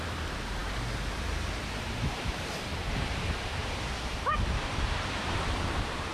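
Wind buffeting the microphone in irregular low rumbles over a steady rushing hiss, with one brief rising call about four and a half seconds in.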